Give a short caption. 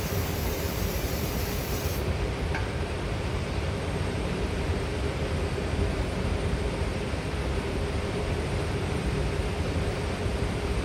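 Steady machinery drone with a constant hum underneath.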